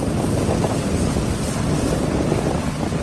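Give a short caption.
Motorboat engine running steadily.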